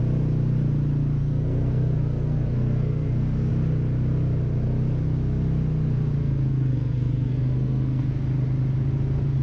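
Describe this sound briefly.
A motor vehicle's engine running steadily under way, a low drone that wavers slightly in pitch.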